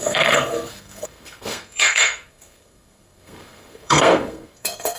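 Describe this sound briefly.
Steel parts and tools being handled by hand: a string of separate clinks, taps and scrapes of metal on metal.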